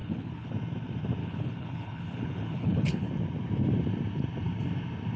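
HBU-20 diesel-electric locomotives running under power as they haul an approaching freight train: a steady, pulsing low engine rumble, with wind on the microphone. A brief sharp click about two and a half seconds in.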